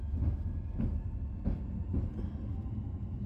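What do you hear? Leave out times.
Cabin interior of a Class 465 Networker electric multiple unit under way: a steady low rumble of wheels on rail.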